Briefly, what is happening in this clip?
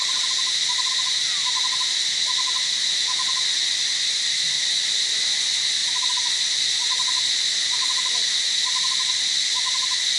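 Steady high-pitched drone of a forest insect chorus, cicadas or crickets.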